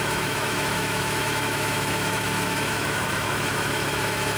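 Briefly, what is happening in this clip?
Kawasaki Ninja 400's parallel-twin engine through its stock exhaust, running steadily at cruise.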